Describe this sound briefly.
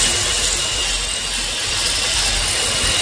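Electric drill boring out a snapped exhaust manifold bolt with a 4.8 mm bit.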